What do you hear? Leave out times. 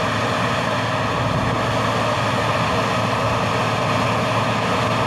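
Hycat tracked drilling rig on the move, its engine running steadily. It gets gradually louder as the rig approaches.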